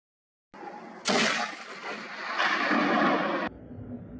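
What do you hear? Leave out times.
Hunting rifle shots.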